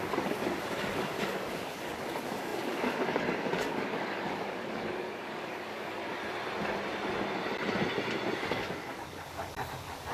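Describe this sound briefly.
Passenger coaches rolling close past with wheel rumble and clatter on the rails.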